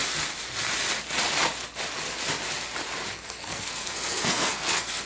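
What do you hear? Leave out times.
Clear plastic bag crinkling and rustling as it is worked open and pulled off a backpack.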